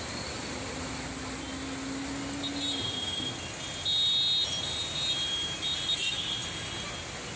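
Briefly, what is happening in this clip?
Steady road-traffic noise from a long queue of cars and trucks with their engines running. Short horn toots sound now and then, and one longer, lower horn note comes late on.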